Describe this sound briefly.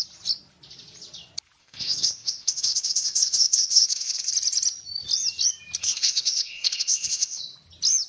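A caged male olive-backed sunbird (sogon) singing loudly and without pause: long, very fast, high twittering trills broken by short chirps and a few falling notes.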